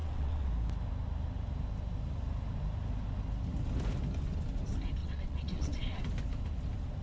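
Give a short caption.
Semi truck's diesel engine and road noise heard from inside the cab while driving: a deep, steady rumble that holds at cruising speed.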